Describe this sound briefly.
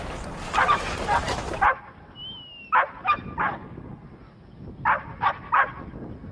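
A herding dog barking repeatedly at sheep, with short sharp barks coming in clusters of two or three.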